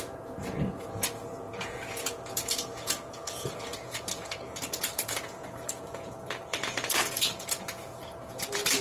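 Clear plastic tear-off films being handled and pressed onto the posts of a racing helmet's visor: a run of light plastic clicks and crinkles, the sharpest about seven seconds in.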